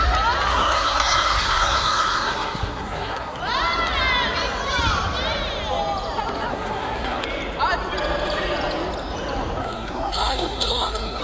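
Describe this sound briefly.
Several women's voices talking and calling out, echoing in a large gym hall, with a basketball bouncing on the hardwood court now and then.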